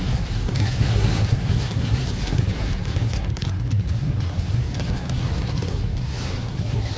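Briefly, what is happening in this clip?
Heavy rain beating on the roof and windshield of a moving car, heard from inside the cabin, over a steady low rumble of the car on the wet road.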